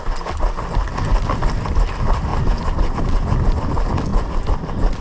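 Running footsteps on gravel and paving at a steady stride, heard through a head-mounted action camera, with the wearer's own footfalls thudding and wind rumbling on the microphone.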